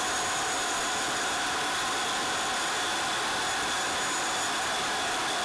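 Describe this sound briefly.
Small jet engine at the back of a bike, running steadily and very loud while the bike cruises. A high whine holds one pitch over the rushing noise of the exhaust.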